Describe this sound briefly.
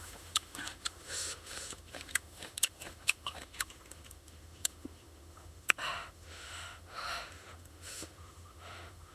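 Crunchy biting and chewing of a firm raw green fruit eaten with chili sauce: many sharp crunches and mouth clicks.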